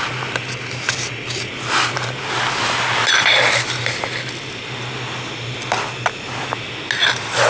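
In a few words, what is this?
pouring water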